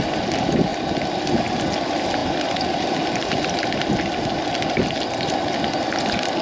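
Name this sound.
frying pan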